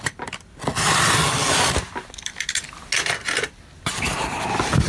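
Packing tape being slit and torn from a corrugated cardboard shipping box, a rasping tear of about a second. Then come a few sharp clicks, more scraping of the cardboard, and a single heavier knock on the box near the end.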